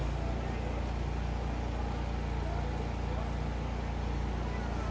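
Walt Disney World Railroad steam train running: a steady low rumble under a broad rushing noise. It rises suddenly at the start and then holds even.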